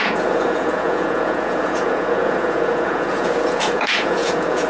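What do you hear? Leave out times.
Pine wood strips knocked together and set down on a board as they are arranged, giving a handful of sharp wooden clacks.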